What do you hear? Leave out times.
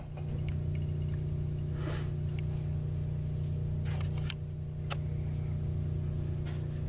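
Metal-on-metal clatter from handling tooling on a metal lathe while a dial indicator is set against the work in the four-jaw chuck.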